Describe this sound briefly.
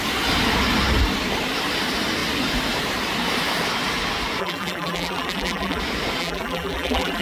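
City street traffic noise.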